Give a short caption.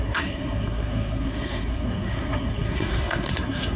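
Metal camping cookware being handled.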